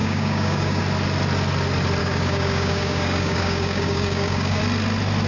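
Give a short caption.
Ford diesel tractor engine running steadily under load, driving a PTO rotary cutter through tall grass.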